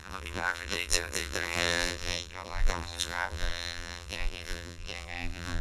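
A man whispering close to the microphone, his words breathy and unvoiced.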